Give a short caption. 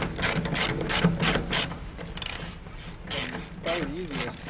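Socket ratchet wrench on an extension clicking stroke after stroke as a nut is backed off.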